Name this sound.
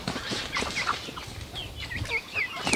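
bird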